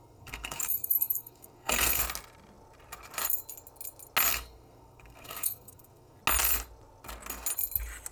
Sound effects > Objects / House appliances
OBJKey-Blue Snowball Microphone, CU Keys Drop, Pick Up Nicholas Judy TDC
Keys dropping and picking up.